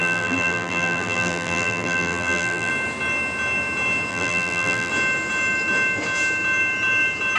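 Railroad crossing warning bell ringing steadily over a low rumble while the gate arms rise after the train has passed. A sharp knock comes about seven and a half seconds in, and the bell stops just after it, near the end.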